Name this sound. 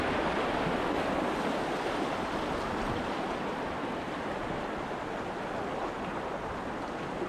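river rapids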